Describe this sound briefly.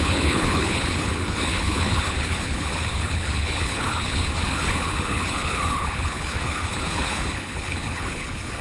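Wind buffeting the microphone over a steady rush of water as a kiteboard planes across the sea, with spray hissing off the surface.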